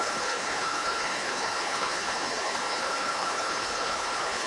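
Redroad 17 Lite cordless stick vacuum running steadily while vacuuming the floor: a rush of air with one high, steady motor whine over it.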